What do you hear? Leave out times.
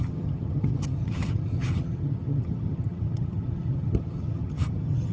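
Cardboard pizza box crushed and ground under the soles of leather work boots on concrete.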